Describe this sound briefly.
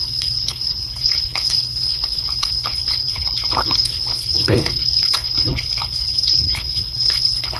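A cat eating warmed canned cat food from a bowl: faint, wet chewing and small clicking mouth sounds throughout, over a steady high whine and low hum.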